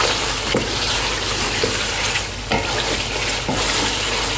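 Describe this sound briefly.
Mutton pieces sizzling in oil in a metal karahi on high heat while a wooden spatula stirs and scrapes them, with a few sharp taps of the spatula against the pan. This is the bhuna stage, the meat fried down until the oil separates from the masala.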